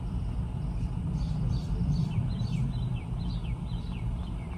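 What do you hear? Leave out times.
Small birds chirping in short, quick calls, some falling in pitch, over a steady low hum.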